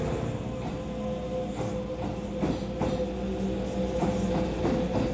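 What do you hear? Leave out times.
Kintetsu 22000 series electric train moving off and passing close by, its wheels clacking over rail joints and points in an uneven run.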